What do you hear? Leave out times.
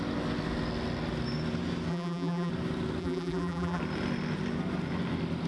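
Twin-turbo V8 engines of McLaren supercars, one after another, running at a steady low pitch and blipped in short revs that rise and fall.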